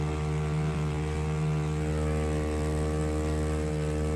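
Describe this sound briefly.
Mini speedboat's engine running hard at steady high revs.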